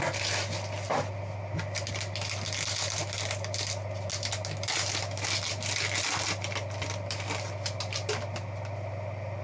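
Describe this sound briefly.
Hands handling trading cards, plastic card holders and pack packaging: irregular clicks, taps and short rustles and tearing of wrapper and cardboard, over a steady low hum.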